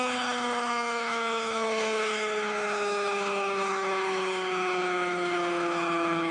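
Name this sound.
tornado siren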